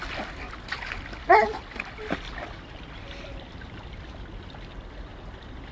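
A dog splashing in a shallow stream, pawing and mouthing at a chunk of concrete on the bottom, with water splashing and trickling. A short loud cry, the loudest sound, comes about a second in, and the water noise is quieter and steadier after it.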